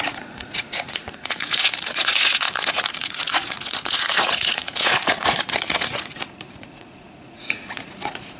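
Foil wrapper of a Panini Prizm baseball card pack crinkling and tearing as it is ripped open by hand. The crinkling stops about six and a half seconds in, leaving a few light clicks.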